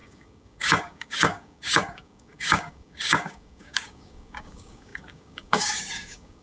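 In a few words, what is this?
knife chopping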